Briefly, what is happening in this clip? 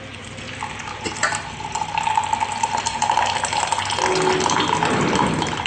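Hot masala chai poured in a thin stream into a ceramic mug.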